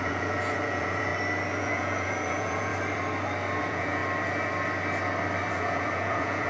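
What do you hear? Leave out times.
HO scale model diesel locomotive leading a coal train toward the listener: a steady mechanical hum with a held whine that grows gradually louder as it nears.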